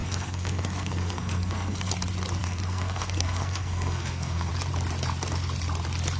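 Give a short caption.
Rain falling on a flooded rice paddy: a steady hiss of many fine drop ticks on the water, with a steady low hum underneath.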